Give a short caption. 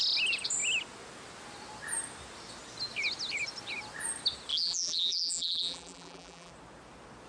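A small songbird singing two quick phrases of varied, high chirping notes.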